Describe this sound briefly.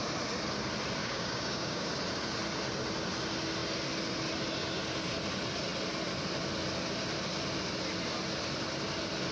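Fire engines running steadily with a constant droning hum, under an even rushing noise.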